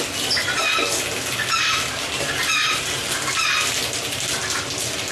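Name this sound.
animal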